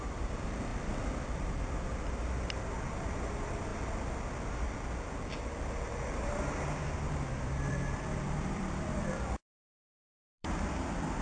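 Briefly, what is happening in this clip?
Steady low outdoor rumble at an open railway platform, with wind buffeting the microphone.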